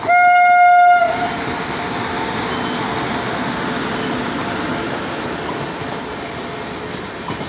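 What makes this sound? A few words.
train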